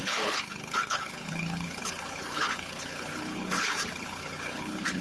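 Small engine of a LandWorks drum chipper running on wood gas, with several sharp cracks of wood as scrap boards are split and chipped; the loudest crack comes about half a second in, and the engine note dips under the load around each crack.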